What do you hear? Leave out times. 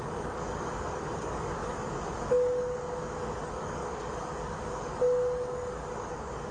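Steady rush of an Airbus A321's cabin in flight, the engine and airflow noise heard from a window seat.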